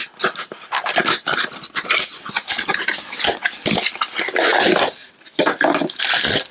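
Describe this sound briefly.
Cardboard product box being opened by hand: irregular scrapes and clicks of the flaps being pulled back.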